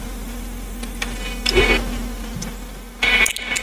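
A faint steady buzzing hum runs throughout, with a few soft clicks. A short burst of sharper, louder clicks comes a little past three seconds in.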